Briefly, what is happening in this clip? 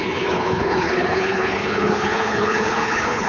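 A pack of race cars running laps on a dirt oval: many engines run together as a steady, high-pitched drone, their pitches rising and falling as the cars circle.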